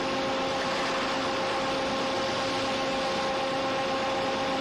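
Hinged-belt chip conveyor of a floor-type horizontal boring mill running: a steady mechanical hum with a constant whine over it.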